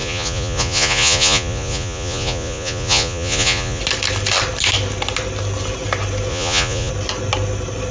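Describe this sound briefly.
Paper tea bag sachets crinkling and rustling in the hands as they are pulled from a cardboard box and one is torn open, in scattered crackles and clicks.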